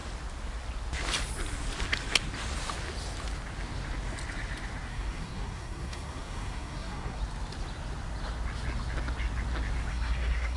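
Ducks quacking, over a steady low rumble.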